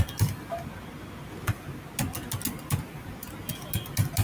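Keystrokes on a computer keyboard. Irregular runs of sharp clicks with short pauses between them, as a password is typed.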